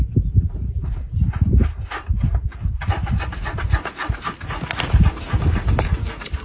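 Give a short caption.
A mare being hand-milked into a plastic bucket: a quick, uneven run of short squirts and rustles, with one louder burst of noise late on.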